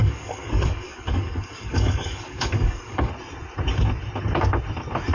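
Handling noise as electrical cables are pulled through and tucked along the inside of a boat's hull: irregular low thuds and rustling, with a few sharp clicks and knocks.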